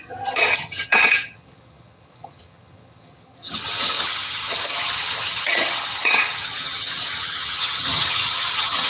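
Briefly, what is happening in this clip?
Gram-flour-coated okra strips deep-frying in hot oil in a pan.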